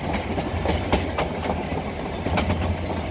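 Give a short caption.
Metre-gauge passenger coaches running along the track, a steady rumble with wheels clattering over rail joints, heard from an open coach window.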